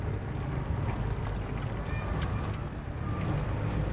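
Bundles of sempolan skewers deep-frying in a wide pan of hot oil, the oil bubbling and sizzling as they are stirred, over a steady low rumble.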